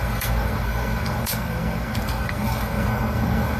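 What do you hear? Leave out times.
Steady low background hum, with a few short sharp clicks.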